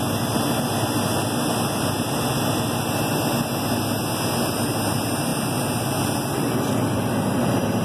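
A walk-in cooler's condensing unit running steadily while it is charged with R22, a system low on refrigerant, as an even mechanical rush with no breaks.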